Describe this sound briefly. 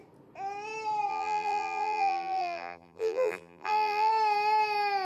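A toddler crying hard: three long, drawn-out wails with short sobbing breaths between them.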